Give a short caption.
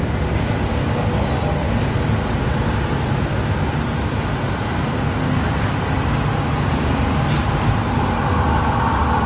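Steady low background rumble.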